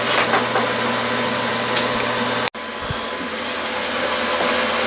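Steady fan-like room noise with a low electrical hum, broken by a few light handling clicks and a low thud shortly after an instant's dropout about two and a half seconds in.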